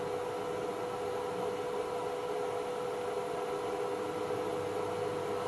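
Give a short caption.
Steady machine whir with a constant hum from a CNC router.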